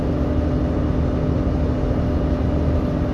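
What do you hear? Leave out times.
Volvo B7TL double-decker bus heard from inside the saloon while driving: a steady whine from its engine cooling fan over the engine drone, holding an even pitch throughout.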